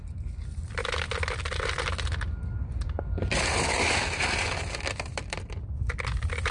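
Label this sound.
clay pebbles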